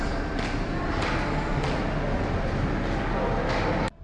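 Shopping-centre concourse ambience: a steady wash of indistinct voices and echoing hall noise, with a few light, fairly regular footsteps.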